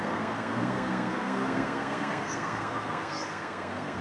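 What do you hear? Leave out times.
Steady hum of city road traffic with a low engine drone that swells a little mid-way. Three brief, high, rising bird chirps sound over it.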